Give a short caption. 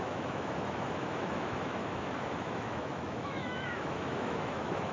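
Steady rushing wash of surf on a sandy beach, even and unbroken.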